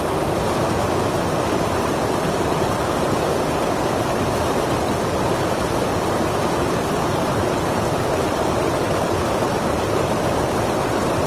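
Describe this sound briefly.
Creek water rushing steadily down a short cascade over rocks into a pool.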